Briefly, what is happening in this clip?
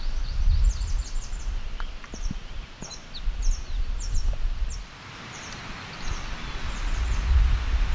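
Wind rushing through pine trees and grass, gusting on the microphone in low rumbles, with small birds chirping in quick high trills throughout.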